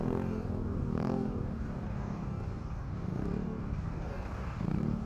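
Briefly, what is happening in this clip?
Motorcycle engine running while riding through city street traffic, its note rising and falling with speed.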